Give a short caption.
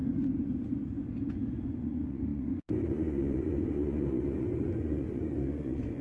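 Homemade propane burner firing into a refractory-lined bucket foundry furnace during its first heat-up to dry out the refractory: a steady, low rushing noise from the burner flame.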